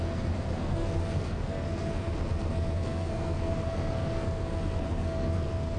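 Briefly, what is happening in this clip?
Walt Disney World monorail running at speed on the EPCOT line, heard from inside the cabin.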